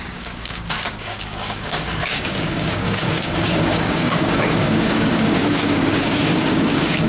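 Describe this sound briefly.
Plastic packaging crinkling and rustling as a parcel is cut with scissors and its wrapping pulled apart by hand.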